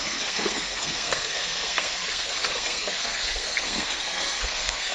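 A stream flowing steadily, with a few faint clicks over it.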